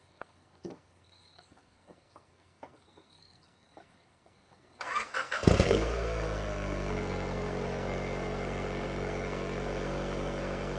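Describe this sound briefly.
A 1992 Honda Prelude's F22A 2.2-litre four-cylinder engine is cold-started, heard from behind at the exhaust.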